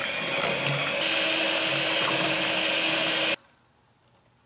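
Electric hand mixer with twin wire beaters whipping a thick cream and strawberry mixture in a glass bowl, running steadily, then switched off about three and a half seconds in as the mixture reaches ice cream consistency.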